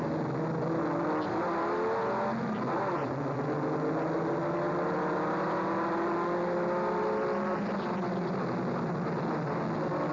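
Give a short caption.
A short-track race pickup truck's engine, heard from inside the cab.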